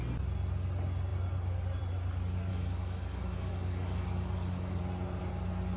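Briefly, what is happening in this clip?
Diesel engines of construction machinery running with a steady low drone.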